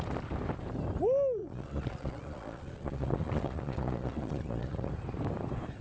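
Mountain bike descending a dirt trail at speed: a steady rush of wind on the action camera's microphone with tyre and trail noise. About a second in, the rider gives one whooping "woo!" that rises and falls in pitch, reacting to a jump.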